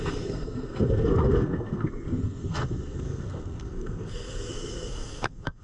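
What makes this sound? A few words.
scuba regulator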